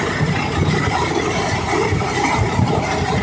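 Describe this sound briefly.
Sonalika 42 DI tractor's diesel engine running steadily under load as its rear rotavator churns through the flooded paddy mud.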